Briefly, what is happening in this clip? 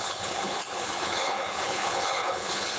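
Steady rushing hiss in a film's soundtrack.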